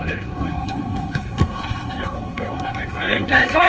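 Footballers' voices calling across the pitch during play, turning into louder shouting near the end, with a couple of sharp knocks about one and a half seconds in.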